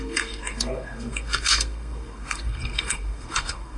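Computer keyboard keystrokes: faint, irregularly spaced clicks as a few characters are typed and deleted.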